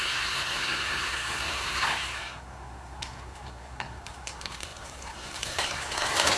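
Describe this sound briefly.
Husqvarna 120i battery chainsaw cutting in two short runs.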